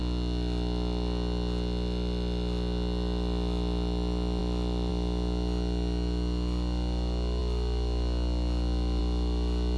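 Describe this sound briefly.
Steady electrical hum made of several constant tones.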